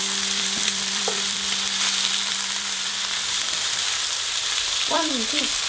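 Northern pike fillets sizzling steadily as they fry in olive oil and butter in a pan, nearly cooked through. A steady low tone fades out about three and a half seconds in, and brief rising-and-falling vocal sounds come near the end.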